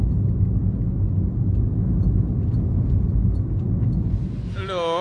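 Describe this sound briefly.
Steady low rumble of a car's engine and tyres heard from inside the cabin while driving slowly along the road, with faint voices now and then.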